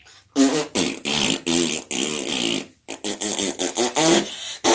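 Mouth-made fart noises: a person blowing buzzy raspberries in a run of drawn-out blasts, with a short pause about two and a half seconds in. The last one, near the end, is the loudest and falls in pitch.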